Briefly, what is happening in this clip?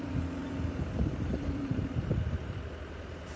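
Diesel engine and hydraulics of an excavator-based hirail coal leveler running steadily, with its load swelling now and then as the comb rakes coal in the wagons.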